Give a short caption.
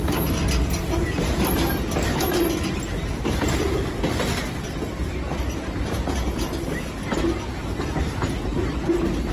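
Railroad car's steel wheels rolling on the rails with a steady low rumble and a clickety-clack of knocks, heard from the open end platform of the moving car.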